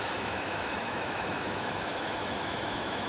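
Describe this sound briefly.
Handheld hair dryer blowing steadily, a constant airy rush with a faint high whine.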